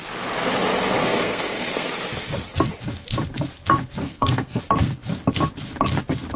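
Grain poured from a plastic basket into a woven sack, a steady rushing hiss of kernels, followed from about two and a half seconds in by a stone hand roller stroking back and forth over a grinding stone (metate), sharp scraping strokes about two a second.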